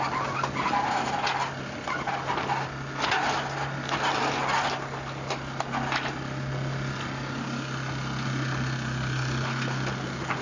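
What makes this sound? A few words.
boat motor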